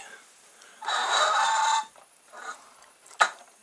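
Small electric motor, salvaged from a lint remover, briefly spinning the car's home-made pizza-tray fan: a steady whirr for about a second that starts and stops abruptly. A sharp click follows near the end.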